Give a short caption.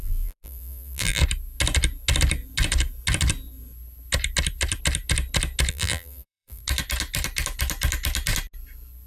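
A single SA-profile double-shot ABS keycap pressed repeatedly on a mechanical keyboard, in short runs of keystrokes with brief pauses. The switch underneath changes between runs, from Zilent silent tactiles to Gateron Ink linears.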